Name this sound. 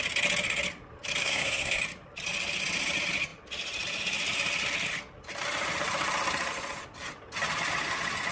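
wood lathe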